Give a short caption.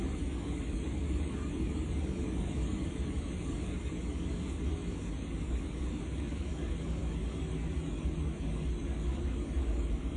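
Boeing 737-800's CFM56 turbofan engines at taxi power, heard from inside the cabin as a steady low rumble while the airliner rolls along the taxiway.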